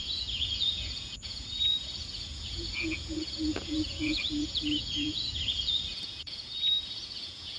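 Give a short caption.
Frogs calling in a dense chorus over a steady high-pitched insect drone.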